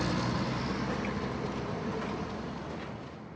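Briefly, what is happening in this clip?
Fire engine siren winding down.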